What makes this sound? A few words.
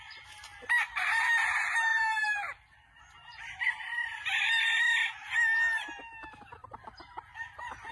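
rooster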